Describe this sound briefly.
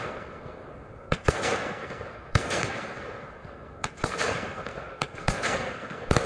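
Blackboxx Pitbull 43-shot firework battery firing.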